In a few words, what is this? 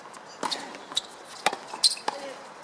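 tennis ball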